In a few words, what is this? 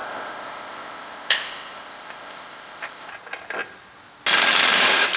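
cordless power tool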